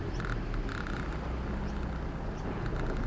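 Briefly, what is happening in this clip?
Semi-trailer truck under way: steady diesel engine and road rumble, louder for the first moment.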